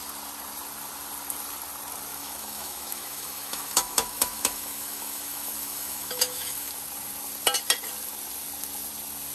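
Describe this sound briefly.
Food sizzling on a Blaze flat-top griddle, a steady frying hiss.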